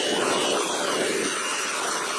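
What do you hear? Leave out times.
A cast hammerhead held against a spinning polishing wheel on a bench grinder: a steady whirring hiss that swells and eases as the head is worked across the wheel.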